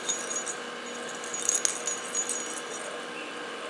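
Bell inside a hollow plastic cat-toy ball jingling faintly in a few short bursts as the ball is moved, loudest a little under two seconds in.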